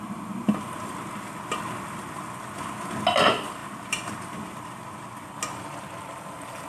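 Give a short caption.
Chicken and papaya cooking in an aluminium pot under a steady low hiss, stirred with a plastic ladle that scrapes and knocks against the pot's sides now and then.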